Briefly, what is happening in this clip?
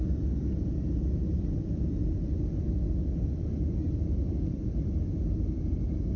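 Steady low rumble inside a jet airliner's cabin as the plane rolls on the ground, with a faint engine whine slowly rising in pitch.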